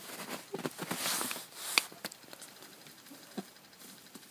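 Footsteps crunching and pattering on snow, with a few sharp clicks about two seconds in and near the end.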